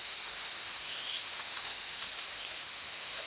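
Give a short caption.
Steady, high-pitched drone of insects in the forest, holding two pitches without a break.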